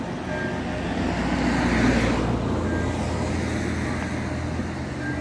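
A road vehicle passes, its tyre and engine noise swelling to a peak about one and a half seconds in, then fading slowly with a low rumble. A church bell's ringing sounds faintly underneath.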